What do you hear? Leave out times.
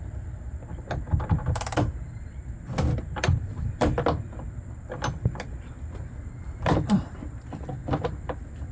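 Scattered clicks, knocks and light metallic clinks of hands handling battery cables and small hardware.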